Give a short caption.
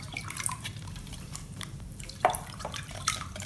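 Water splashing and dripping in a plastic bucket as a plastic bottle is dunked, filled and lifted out with water pouring back, diluting a hydrochloric-acid rust-removal bath. Scattered small drips and plastic ticks.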